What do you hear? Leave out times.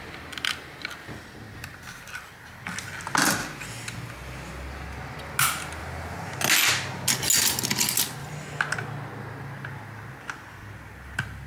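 Metal tweezers clicking and tapping against a plastic speaker housing and its small wire connectors, with hand-handling noise of the housing. The clicks come irregularly.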